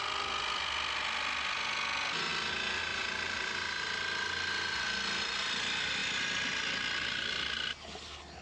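A power tool running at a steady speed, its tone shifting slightly about two seconds in, then stopping abruptly near the end, followed by a few light knocks.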